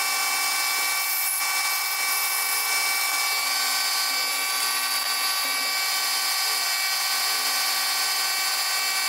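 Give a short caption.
Metal lathe running with its chuck spinning while a twist drill bores into brass bar stock: a steady motor whine of several tones.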